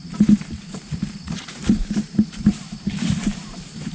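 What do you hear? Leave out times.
Footsteps walking down a dry, leaf-covered forest trail.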